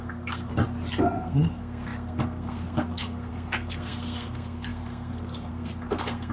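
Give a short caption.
Close-miked chewing and wet mouth sounds of people eating saucy barbecue chicken with their hands: scattered lip smacks and clicks over a steady low hum.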